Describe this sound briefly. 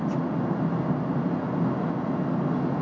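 Steady in-cabin noise of a Boeing 737-800 in flight.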